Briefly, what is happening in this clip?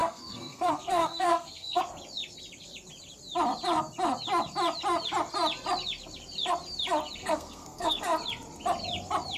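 A hen clucking a fast, rhythmic 'gog gog gog' as it settles to roost for the night.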